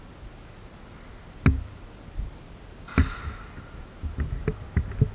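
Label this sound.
footsteps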